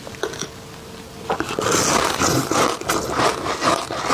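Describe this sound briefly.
Biting and chewing packed shaved ice topped with passion fruit pulp: a rapid run of crisp, wet crunches close to the microphone.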